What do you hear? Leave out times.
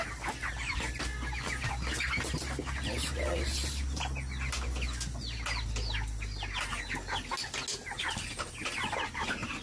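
A flock of chickens clucking, with many scattered clicks and knocks and a low rumble underneath.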